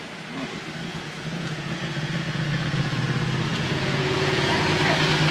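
A motor vehicle's engine running with a steady low hum, growing louder through the second half as it approaches.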